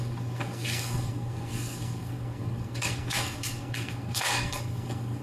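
Bolt of an airsoft VSR-11 series bolt-action rifle being worked, a run of sharp metallic clicks with the loudest about four seconds in, as it is cocked against a stiff upgrade spring.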